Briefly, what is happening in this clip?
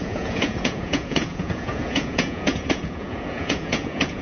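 Steam train passing close by.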